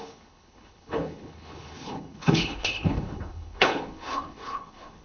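Hand handling on a stopped bandsaw as its rip fence is slid and set on the table, with a heavy wooden thump about two and a half seconds in. That thump is the loudest sound. A sharp metal click follows, then some scraping.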